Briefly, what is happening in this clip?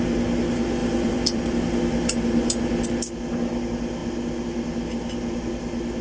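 A steady electrical hum with a few fixed low pitches.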